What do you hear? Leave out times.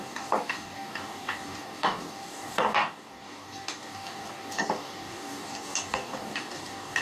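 Wooden rolling pin rolling and knocking on a stone pastry board as dough is rolled out: a string of light clicks and taps.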